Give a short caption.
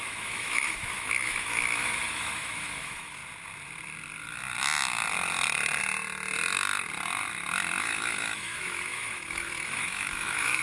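Race ATV engine running hard under throttle, heard from on board the quad, rising and falling with the riding.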